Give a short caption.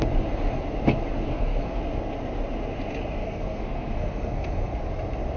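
Steady low rumble of a moving vehicle's engine and tyres on a wet road, heard from inside the cabin.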